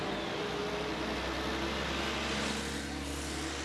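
City buses and road traffic driving past, engine hum steady underneath, swelling as a bus passes close about three seconds in.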